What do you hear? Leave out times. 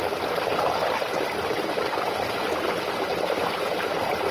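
Small mountain stream cascading over mossy rocks and splashing into a shallow rock pool: a steady, even rush of falling and churning water.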